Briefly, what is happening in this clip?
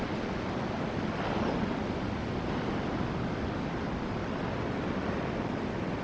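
Ocean surf breaking and washing on the shore as a steady rushing noise, mixed with wind on the microphone.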